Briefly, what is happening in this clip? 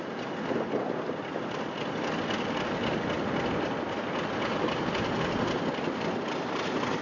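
A diesel-hauled heritage train running, heard from an open coach window: a steady rumble of wheels on rail.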